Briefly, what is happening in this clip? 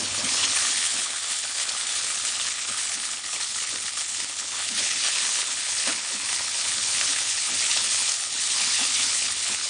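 Ground pork sizzling in oil in a nonstick frying pan, a steady hiss with occasional sharp pops of spattering fat.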